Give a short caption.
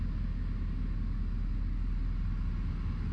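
Ford F-350 Super Duty pickup's engine idling steadily.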